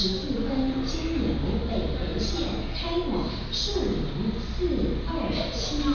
Ruisui Station, Rueisuei Township - In the station lobby
In the station lobby